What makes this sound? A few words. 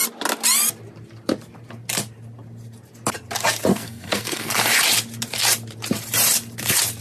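power tools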